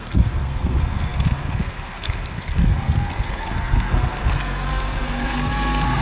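Wind buffeting the microphone in gusts, with a couple of heavy thumps, while a small Suzuki Swift sedan reverses closer. Over the last few seconds its engine is joined by a whine that rises steadily in pitch as the car gathers speed.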